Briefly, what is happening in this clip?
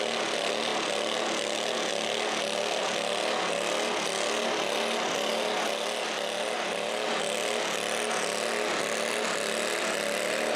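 Stock altered garden tractor engine running hard at full throttle, dragging a weight-transfer sled in a pull.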